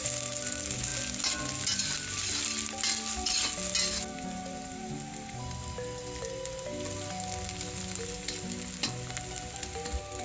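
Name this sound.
frying food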